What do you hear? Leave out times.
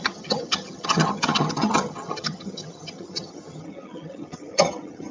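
Light, irregular clinks of a spoon and ice cubes against a glass mug as an iced drink is stirred.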